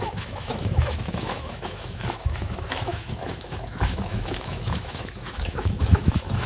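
One-week-old golden retriever puppies nursing at their mother: small squeaks and grunts over soft clicks and rustling, getting louder near the end.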